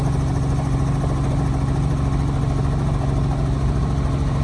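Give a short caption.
Helicopter engine and rotor running, heard from inside the cabin while it sits on the ground before take-off.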